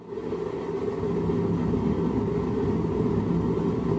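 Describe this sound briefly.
Ball-peen hammer tapping a chisel to texture a small metal leaf on a bench vise's anvil, under a loud, steady low roar. The sound is broken by a few brief drop-outs, each starting with a sharp click.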